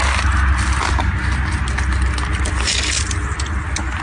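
Crunching footsteps on gravel and dry leaves, with scattered crackles and clicks, over a steady low hum.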